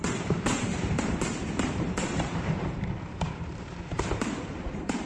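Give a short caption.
Fireworks display: a dense, continuous barrage of aerial shell bursts, many bangs following close on one another without a break.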